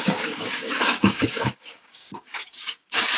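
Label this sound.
packing paper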